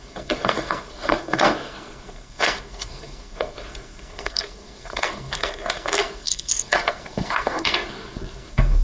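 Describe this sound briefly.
Hands handling a hard-plastic e-bike battery and its mounting tray on a table.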